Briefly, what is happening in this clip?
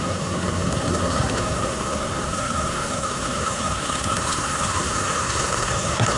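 Model Class 08 diesel shunter running slowly along the track with a steady engine-like hum, drawing parcels vans.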